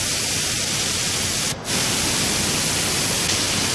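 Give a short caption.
A steady hiss of pressurised gas spraying.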